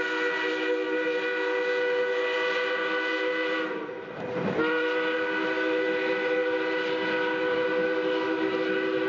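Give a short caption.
Durango & Silverton K-28 steam locomotive No. 473 running across a steel truss bridge with its train, a steady rolling and working noise.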